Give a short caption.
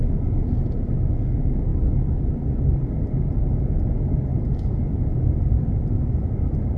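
Car driving slowly on a city street: a steady low rumble of engine and tyres on the road.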